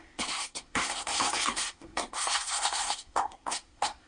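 A spoon stirring and scraping melted chocolate around a stainless steel bowl in a water bath, in a run of short, irregular scraping strokes.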